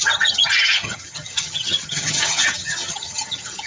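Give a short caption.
Caged poultry calling.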